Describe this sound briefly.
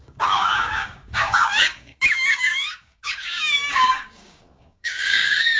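Small dog barking repeatedly.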